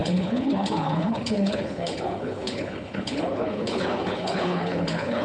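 Working model of a 7A Rotary telephone switching system running, its motor-driven rotary selectors and relays clicking and ratcheting in many sharp, irregular clicks as a call is set up, with a person's voice alongside.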